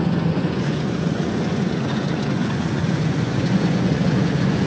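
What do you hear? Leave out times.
Car driving, heard from inside the cabin: a steady low engine drone mixed with tyre and road noise.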